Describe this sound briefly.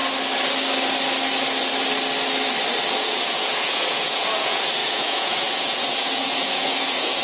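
Steady machine noise of a row of CNC machining centres running on a shop floor: a loud, even hiss with a few steady hums and whines that drop in and out.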